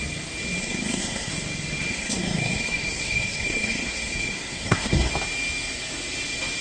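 A domestic cat purring close by, a faint low rumble that pulses on and off, with a couple of soft thumps about four and a half seconds in.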